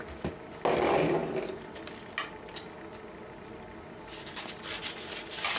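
Handling noises as a paper pinwheel is worked onto a wooden skewer: a hard knock with a short ring about half a second in, a small click, then rustling near the end.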